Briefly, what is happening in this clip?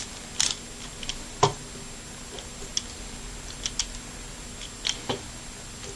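Scattered small clicks and taps as a screwdriver turns screws into a 3D-printed plastic puzzle core and the pieces are handled, over a steady faint hum.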